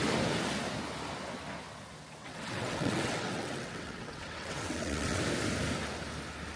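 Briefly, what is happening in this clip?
Small waves breaking and washing up a sandy shore strewn with pebbles and shells.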